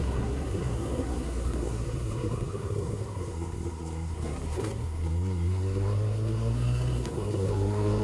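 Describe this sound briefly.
Motorcycle engine running at low revs through a bend.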